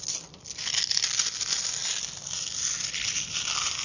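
Brittle charcoal of a carbonized Twinkie crumbling as it is crushed and rubbed between the fingers: a continuous fine crackling.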